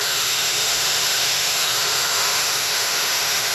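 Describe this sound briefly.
Angle grinder with a wire wheel brushing red-hot forged steel, running continuously: a steady scratchy hiss of the wire bristles on the metal over the motor whine, which wavers up and down in pitch as it works.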